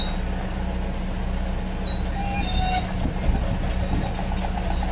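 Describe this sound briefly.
Caterpillar crawler dozer on a lowboy trailer: its diesel engine runs with a steady low hum while its steel tracks give several clanks and short high metallic squeals against the steel trailer deck.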